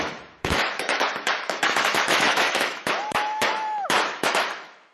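Firecrackers going off in a rapid, irregular series of sharp cracks and bangs that crowd together, then thin out and stop about four and a half seconds in.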